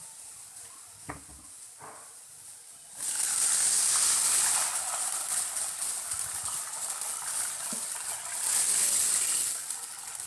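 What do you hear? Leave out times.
Water poured from a bowl into a hot kadhai of oil with fried onions and peanuts, hissing and sizzling as it hits: the tempering being flooded with water for rava upma. A few light knocks come first.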